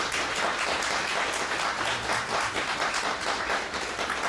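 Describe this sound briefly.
A small audience applauding.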